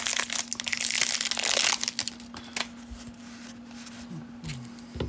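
Cellophane wrapper of a baseball-card cello pack crinkling and crackling as it is pulled open by hand, for about two seconds. Then quieter handling of the stack of cards, with a few light clicks.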